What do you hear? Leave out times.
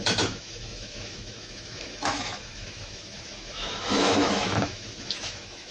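Short knocks and clatter of kitchenware being handled as a cake plate is set down on top of a pot.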